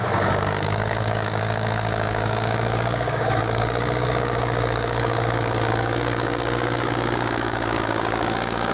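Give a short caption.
Belarus MTZ-82 tractor's four-cylinder diesel engine running steadily under load as it pulls a stubble cultivator through the soil.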